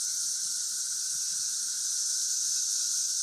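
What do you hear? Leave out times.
Chorus of 13-year periodical cicadas (Brood XIX) singing in the trees.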